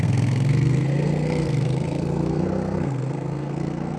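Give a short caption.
Honda Pioneer 1000 side-by-side's 999 cc parallel-twin engine running through a loud home-made exhaust with a Cherry Bomb muffler: it idles steadily for about half the time.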